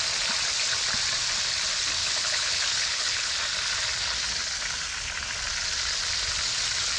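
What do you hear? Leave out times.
Bluegill and yellow perch fillets, breaded in cracker meal and cornmeal, deep-frying in hot vegetable oil.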